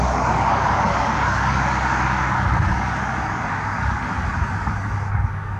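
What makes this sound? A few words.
wind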